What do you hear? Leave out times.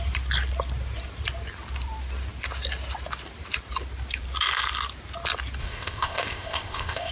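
A person chewing and crunching roasted small bird, with irregular crackly bites of bone and crisp skin.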